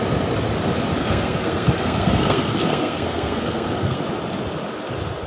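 Sea surf surging and washing against rocks, with wind rumbling on the microphone; the wash swells about halfway through, then eases.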